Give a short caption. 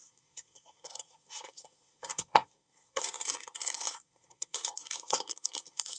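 Clear plastic packaging bags crinkling and rustling as boxed accessories are handled.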